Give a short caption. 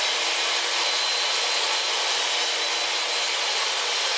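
Portable jobsite table saw running steadily with an even whine while strips of wood are fed through the blade, cutting the corner out of each frame piece to form a rabbet.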